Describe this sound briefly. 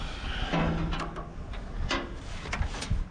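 Hands working a clear plastic hose onto a small brass fitting on a sawmill head: a string of scattered light clicks, knocks and rustles of tubing and metal being handled.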